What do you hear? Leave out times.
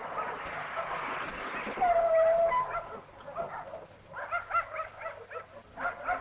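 Dogs barking in repeated bursts.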